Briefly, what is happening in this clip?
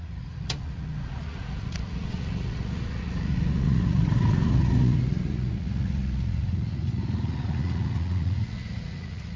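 A motor vehicle engine running with a low rhythmic rumble.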